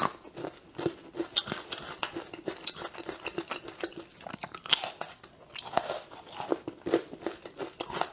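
Close-miked biting and chewing of a dark chocolate bar: sharp snaps at the bites, then a dense, continual run of small crunchy clicks and crackles as it is chewed.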